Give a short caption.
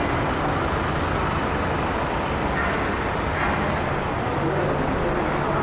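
Road traffic on a city street: a steady rumble of engines and tyres from passing vehicles.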